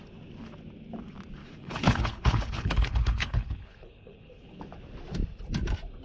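A flathead flapping on the measuring mat on the boat's floor: a fast run of slaps and thumps about one and a half seconds in, lasting about a second and a half, then a few more knocks about five seconds in.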